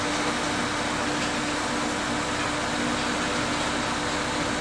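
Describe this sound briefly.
Potato-harvesting machinery running steadily: a continuous engine and machine drone with several constant humming tones.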